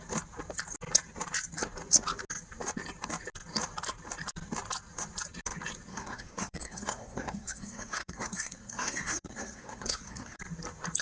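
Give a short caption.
Close-miked eating of rice and curry by hand: fingers squishing and kneading the wet rice on the plate, and moist chewing and lip-smacking, heard as many quick, irregular clicks and smacks.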